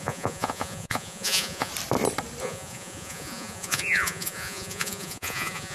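Scattered light clicks and knocks from handling a stone grinding slab, its stone roller and steel bowls as freshly ground red chilli paste is scraped off the stone by hand. There is one sharper knock about two seconds in.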